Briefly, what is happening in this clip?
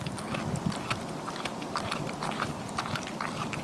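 A dog chewing and biting at a slab of raw green tripe.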